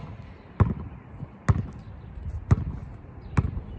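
A basketball bouncing on an asphalt court as a player dribbles slowly: four hard bounces about a second apart.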